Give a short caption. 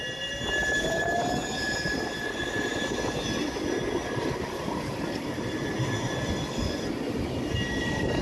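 Tram running along its track.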